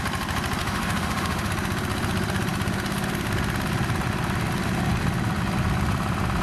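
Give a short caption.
Yanmar TF85 single-cylinder diesel engine of a Quick G1000 two-wheel hand tractor running steadily under load while it tills a flooded rice paddy.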